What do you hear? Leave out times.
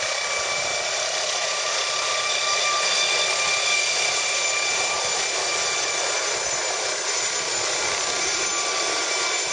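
MD 902 Explorer helicopter's turbine engines and rotor running at take-off power as it lifts off and climbs.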